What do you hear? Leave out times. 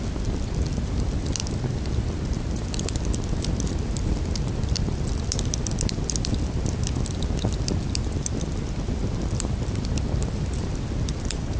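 Wood campfire burning: a steady low rush of flames with irregular sharp crackles and pops from the burning logs, about ten louder snaps scattered through.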